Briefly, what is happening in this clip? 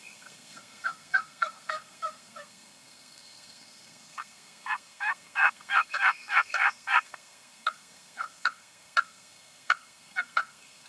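Wild turkey calling: scattered short clucks and yelps.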